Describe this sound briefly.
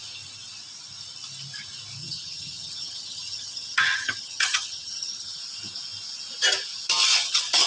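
Metal utensils scraping and clinking in a metal wok as tomato puree is spooned in and stirred into frying tomatoes, over a faint steady sizzle.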